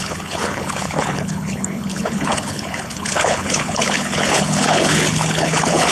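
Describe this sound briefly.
German Shepherd dog splashing through shallow water, in irregular bursts of splashing.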